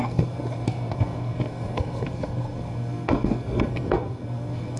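Scattered light clicks and knocks of kitchen items being handled and set down at a counter, over a steady low hum.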